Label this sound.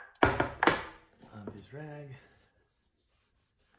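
metal tin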